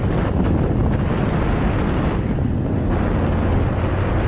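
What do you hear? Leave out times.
Dirt bike riding along a dirt track, its engine running under heavy wind buffeting on the helmet-mounted microphone.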